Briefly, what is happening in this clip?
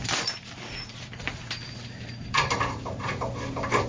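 A garden hose being handled and its coupling screwed onto a water heater's drain valve: scattered rustling and clicks.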